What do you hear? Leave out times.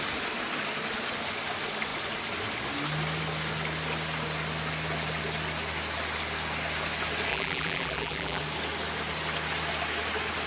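Small stream running and trickling over stones, an even rushing of water.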